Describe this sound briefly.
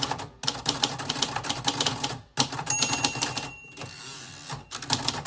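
Fast typing on a 1975 Royal Custom III manual portable typewriter: typebars striking the platen in rapid runs of clicks with short pauses between them.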